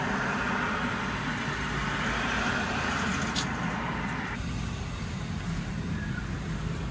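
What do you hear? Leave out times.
Steady vehicle noise heard from inside a car's cabin.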